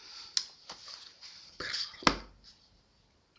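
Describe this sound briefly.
Scattered soft taps, clicks and rustles from a person signing: hands meeting, brushing and striking each other, with mouth clicks and breath.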